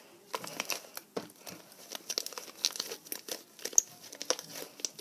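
Orange shaving-foam slime with toilet paper worked into it, kneaded and stretched by hand, giving irregular small clicks and crackles.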